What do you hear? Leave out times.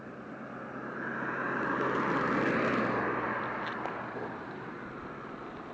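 A pickup truck driving past.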